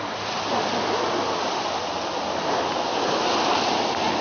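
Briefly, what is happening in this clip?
Surf washing onto a beach.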